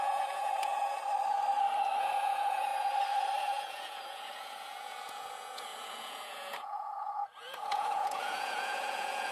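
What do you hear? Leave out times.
Radio-controlled 6x4 dump truck's electric drive motor and gearbox giving a steady high whine while it tows two trailers.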